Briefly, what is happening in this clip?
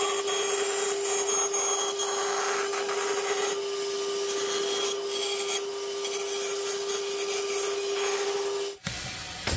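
Electric woodworking power tool running steadily while cutting wood.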